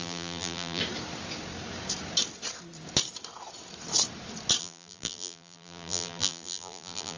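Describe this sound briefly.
A cooking utensil scraping and knocking against a metal pot while sticky rice is stirred into chicken, giving irregular sharp clinks and scrapes.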